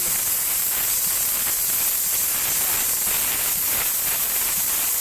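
Belt-driven horizontal band saw cutting lengthwise through a log, its blade in the wood giving a steady, loud high hiss.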